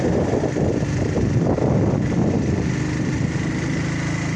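Vehicle engine running with road noise, heard from aboard the moving vehicle. About two and a half seconds in, the sound settles into a steady engine drone.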